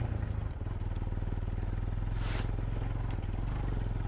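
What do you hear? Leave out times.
Motorcycle engine running steadily as the bike is ridden, its engine speed shifting a few times.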